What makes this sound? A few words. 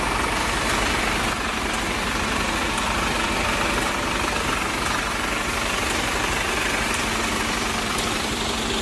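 truck engine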